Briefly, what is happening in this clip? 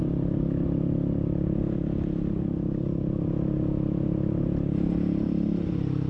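Motorcycle engine running under way, its pitch rising and falling as the throttle is opened and eased off.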